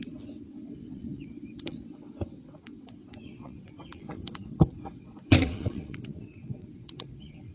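Birds chirping over a low steady rumble, with a soccer ball kicked with a sharp thud about four and a half seconds in and a louder thump just after.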